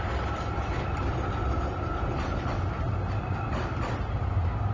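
A Melbourne tram rolling past close by: a steady low rumble with a high, even whine held over it, and a few sharp clacks from the wheels on the track.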